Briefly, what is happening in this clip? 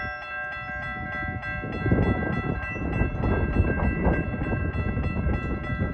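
Commuter train sounds with wind buffeting the microphone in uneven low gusts.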